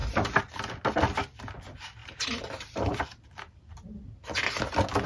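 Paper rustling and sliding as the pages of an album's photo book are handled and turned, in a run of short scuffs with a brief lull a little past the middle.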